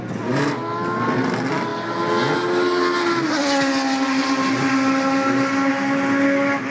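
Historic racing car passing at speed, its engine note climbing as it approaches, then dropping sharply in pitch as it goes by about three and a half seconds in and holding steady as it pulls away.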